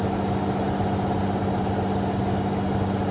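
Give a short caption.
Cirrus SR22T's turbocharged six-cylinder engine and propeller droning steadily, heard inside the cockpit on final approach.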